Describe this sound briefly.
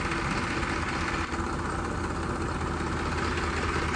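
Tractor diesel engines running steadily at idle, an even low hum.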